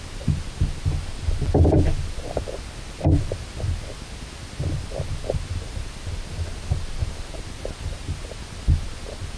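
Muffled underwater sound from a camera submerged in a creek: a low, uneven rumble of moving water with scattered dull knocks, a short cluster of them about one and a half seconds in and one sharper knock about three seconds in.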